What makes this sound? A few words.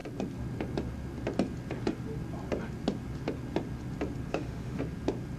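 taps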